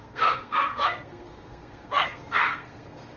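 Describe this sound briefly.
Havanese puppy barking: short, high-pitched yaps, about sixteen of them in groups of two to four with short pauses between.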